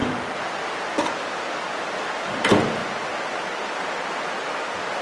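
Microwave oven door being shut: three knocks and clunks within the first three seconds, the third the loudest. Steady hiss of rain underneath.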